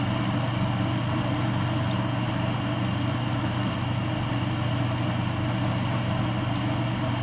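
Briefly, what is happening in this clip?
Steady low mechanical hum with several fixed tones, unchanging throughout.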